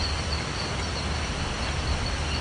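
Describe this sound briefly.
A steady high-pitched trill of insects calling, over an even background hiss.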